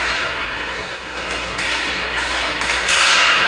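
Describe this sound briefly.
Ice hockey game in a rink: about five sharp knocks against the boards, each leaving a long echo that fades away, over the general noise of play.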